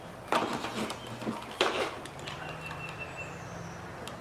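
Knocks and clatter of tools being handled on a workbench as a soldering gun is picked up, two louder knocks standing out. Then a faint steady low hum from the transformer soldering gun as it is switched on and held to a wire to solder it.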